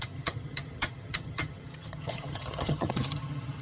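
Long press-on nails tapped rapidly against a wall, sharp clicks about three or four a second that stop about one and a half seconds in, then a louder thump with a few small knocks near three seconds in. The tapping is a test that the freshly glued nails hold.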